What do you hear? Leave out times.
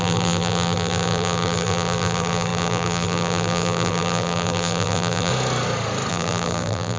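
Iseki KVR70 tiller's single-cylinder petrol engine (Iseki FE-170G) running steadily.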